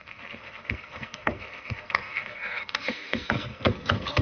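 A metal fork stirring noodles in a bowl: quick clicks and scrapes of the fork against the bowl, coming thicker toward the end.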